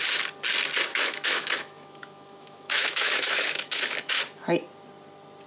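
A brush scrubbing oil onto a sheet of baking parchment: quick dry, scratchy strokes, about five a second, with the paper crinkling. The strokes come in two runs with a pause of about a second between.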